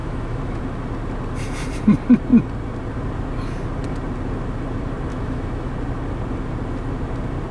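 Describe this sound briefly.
Vehicle engine idling steadily, heard from inside the cab, with a fine irregular ticking over the hum.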